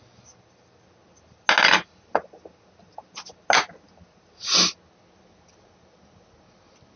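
A wooden broomstick clattering down onto a wooden work table about two seconds in, followed by a few lighter knocks and a sharp click, then a short, softer scrape.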